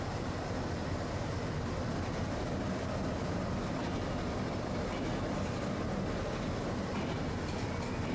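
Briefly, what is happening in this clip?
Train of passenger coaches rolling slowly through a station: a steady rumble of wheels with irregular clicks over rail joints and a few brief wheel squeals.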